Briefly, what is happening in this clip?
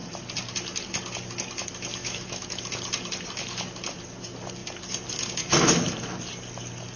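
Rapid, irregular clicking and ticking of a cage water bottle's metal sipper tube as a kinkajou licks and drinks from it.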